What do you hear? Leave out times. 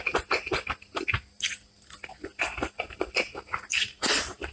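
Close-up eating sounds of a person eating rice and masala chicken by hand: a run of short chewing and biting sounds.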